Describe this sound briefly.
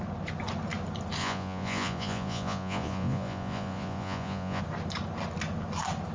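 Two people biting into and chewing raw whole cucumbers: irregular crisp crunches and chewing clicks, closely miked, over a steady low hum.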